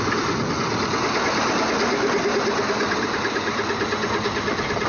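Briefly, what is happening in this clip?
A 15-inch gauge miniature railway train passing close by, its locomotive engine running and its wheels clicking over the rail joints.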